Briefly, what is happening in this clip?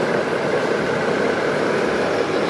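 Steady, even background din of a busy exhibition hall, with no single sound standing out.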